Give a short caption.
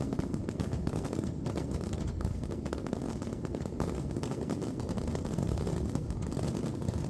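Aerial firework shells bursting so densely that their bangs run together without a break.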